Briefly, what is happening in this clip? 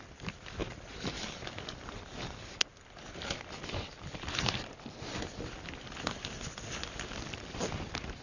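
Packaging crinkling and rustling in irregular bursts as rose seedlings are unwrapped and handled, with a few sharper knocks.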